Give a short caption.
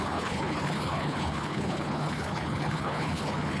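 Railroad tank cars of a freight train rolling past at close range: a steady, loud rumble of steel wheels on the rails.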